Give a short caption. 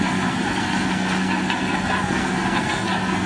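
HBXG crawler bulldozer's diesel engine running steadily under load as the blade pushes soil, with a low, pulsing engine note.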